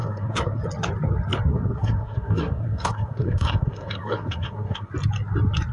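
Close-miked eating sounds: chewing and wet mouth smacks of mutton curry and rice eaten by hand, with fingers mixing rice on steel plates. It comes as irregular sharp clicks, several a second, over a steady low rumble.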